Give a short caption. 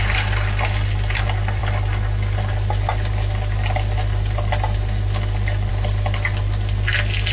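Whitebait fritter batter frying in hot oil in a frying pan.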